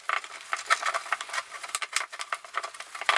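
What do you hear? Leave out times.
Gloved hands fitting a plastic double-DIN dash frame onto a car stereo head unit: irregular plastic clicks, knocks and scraping, with some rustling.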